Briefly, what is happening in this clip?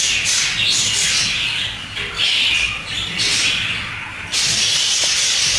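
Budgerigars chattering in a run of short high chirping bursts.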